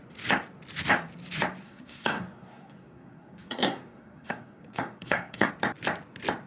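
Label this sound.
knife chopping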